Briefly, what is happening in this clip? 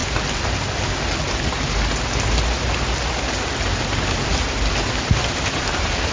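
Steady rain falling on palm fronds and garden foliage, an even hiss of drops. There are a few sharp clicks.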